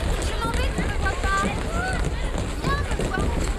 France, Auvergne, Yzeure, skating rink, Binaural recording